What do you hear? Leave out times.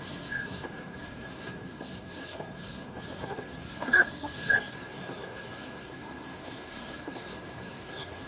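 Northern pintail drakes giving short, clear whistled calls, singly and in quick pairs.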